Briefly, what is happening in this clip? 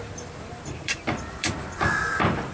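Steel ladle clinking and scraping against a metal wok of boiling buffalo intestines as they are stirred: a run of sharp, irregular metallic knocks.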